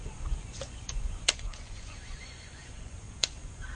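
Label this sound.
crow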